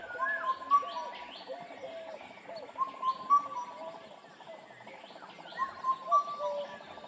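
Several birds calling together: short whistled notes repeated in phrases of a few notes, with sharp high chirps over them. Among them is the Indian cuckoo's whistled four-note call.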